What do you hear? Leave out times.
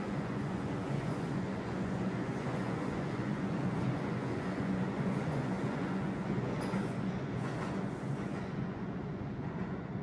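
New York City subway train pulling out of the station and running past along the platform: a steady low motor hum under the rumble of the wheels.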